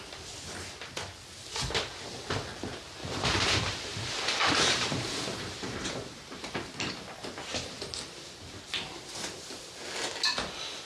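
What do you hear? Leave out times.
Rustling and scattered light knocks and clicks from two people moving against each other at close range.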